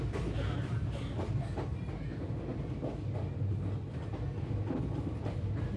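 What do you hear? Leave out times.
Bikaner–Haridwar Express passenger train running, its wheels clattering over rail joints above a steady rumble.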